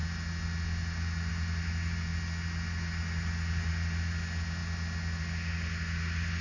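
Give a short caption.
Combine harvester's engine running steadily under load while it cuts rice, a continuous low hum.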